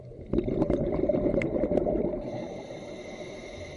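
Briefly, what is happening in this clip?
A scuba diver breathing through a regulator underwater.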